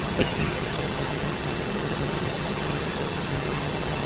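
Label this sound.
CNC drill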